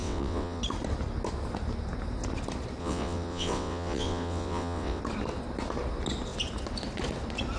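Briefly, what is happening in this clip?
Tennis balls struck by racquets and bouncing on the court during a doubles rally.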